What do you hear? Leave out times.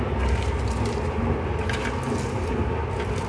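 A hand squishing and tossing chopped banana flower with salt and turmeric in a plastic colander, giving soft rustling, over a steady low rumble.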